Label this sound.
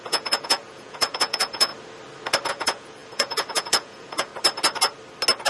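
metal tapping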